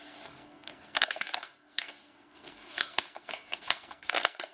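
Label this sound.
plastic packaging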